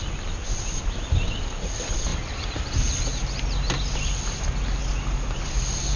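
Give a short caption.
Outdoor ambience on a river.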